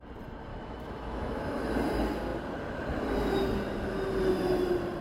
Sound effects > Vehicles
A Tram passes by
Passing, Tram, Tram-stop